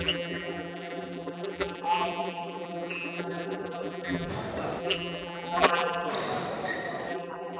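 Sports shoes squeaking sharply on a badminton court in short chirps, with a few sharp hits, the strongest about five and a half seconds in, echoing in a large hall. Voices murmur in the background.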